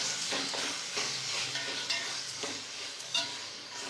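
Wooden spatula stirring and scraping mint and coriander leaves through a sizzling onion-tomato masala in a metal pot, about two strokes a second, with one sharper knock about three seconds in.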